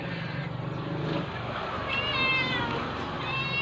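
A cat meowing twice, two short high-pitched calls, one about two seconds in and one near the end, over a steady low hum.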